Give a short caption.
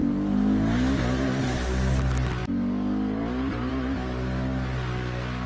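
Can-Am Renegade X mr 1000R ATV engine revving hard through thick clay mud, pitch rising and falling again and again as the throttle is worked.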